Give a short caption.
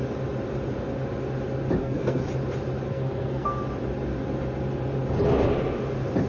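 Tobu 200 series limited-express electric train heard from inside its cabin as it rolls slowly through a depot shed: a steady low hum with a few short knocks.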